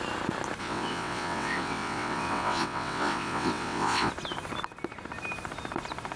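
Rural outdoor ambience: a steady, fast-pulsing buzz with several sharp clicks scattered through it, about eight in all.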